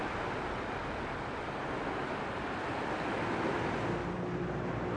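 Gentle surf: small waves washing up and running back over a sandy shore, an even, steady rush of water.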